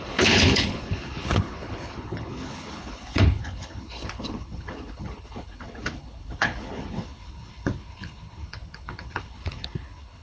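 Knocks and clunks from a bus's driver's cab door and fittings being handled, with a short loud rush of noise about half a second in. A faint steady tone comes in about halfway.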